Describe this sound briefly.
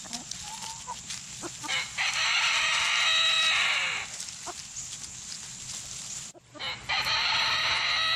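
Backyard chickens clucking softly while they forage.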